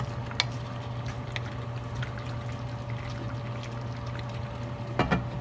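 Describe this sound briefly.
Wooden spatula stirring a simmering chicken, potato and carrot stew in tomato sauce in a stainless steel pan, with wet bubbling and scraping and small clicks against the pan.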